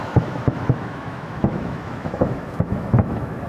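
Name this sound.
fireworks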